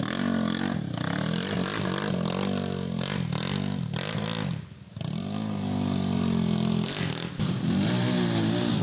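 Dirt bike engine revving hard under load on a steep, loose uphill trail, its pitch rising and falling with the throttle. The sound drops briefly about four and a half seconds in, then builds again toward the end.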